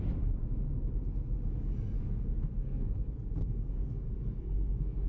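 Steady low rumble of a car driving at highway speed, heard from inside the cabin.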